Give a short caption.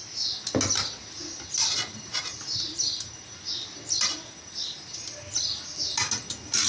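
A metal spoon knocks against a steel pot and bowl with several sharp clinks while soaked soya chunks are scooped out and squeezed.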